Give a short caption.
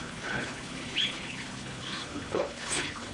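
Drinking from a large water bottle: soft gulps and breaths, with a couple of short high chirps early on the bottle being handled.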